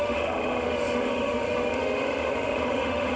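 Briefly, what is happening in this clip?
Praga V3S 6x6 trial truck's diesel engine working hard under load as the truck crawls through deep sand.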